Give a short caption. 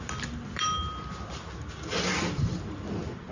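Metal spatula clinking against a ceramic bowl as pork ribs and broth are scooped into it.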